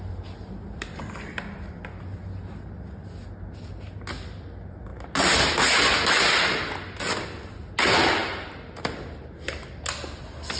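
Pearl metal rose-gold vinyl wrap film being pulled up off a car door panel: several loud crackling, rustling pulls about four and a half to six and a half seconds in and another sharp one about seven and a half seconds in, then a few light crinkles.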